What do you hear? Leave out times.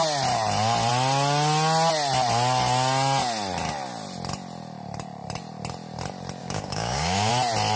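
New West 707 two-stroke chainsaw with a 36-inch Oregon bar ripping a log lengthwise into planks.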